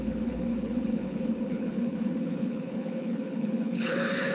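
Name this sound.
wire feeder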